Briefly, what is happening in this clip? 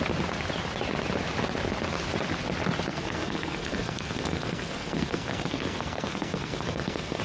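Steady rain falling on shallow puddles and wet ground: an even hiss made up of many separate drop ticks.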